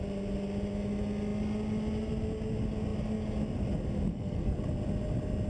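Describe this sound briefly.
Sport motorcycle engine running hard at high revs on a racetrack, heard with heavy wind and road noise from a camera on the fairing by the front wheel.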